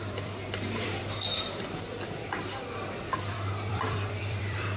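A spatula stirring and scraping scrambled eggs in a non-stick frying pan, knocking against the pan with a sharp click about once a second, over the eggs frying in oil.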